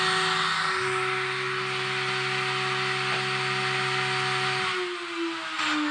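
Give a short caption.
CNC router spindle running at a steady pitch over the hum of the stepper motors driving the axes during an air cut.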